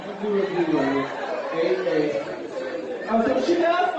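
Speech and chatter: people talking in a busy room, with no other distinct sound.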